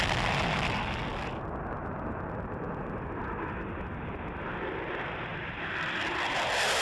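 F-16 Fighting Falcon jet engines in afterburner on takeoff: a loud, steady jet noise with a deep rumble. The high hiss drops away about one and a half seconds in and returns near the end.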